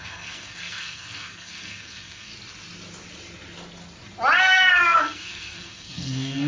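A cat being bathed meows twice: a loud meow that rises and falls about four seconds in, and a shorter, lower-pitched one near the end. Before them, a faint hiss of water from a hand shower rinsing its fur.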